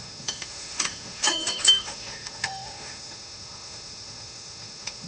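Screwdriver and steel springs on a Ford Bronco II rear drum brake assembly clicking and clinking as the hardware is levered into place. The cluster of metallic clicks falls about half a second in, some with a brief ring, and a single click comes a little later.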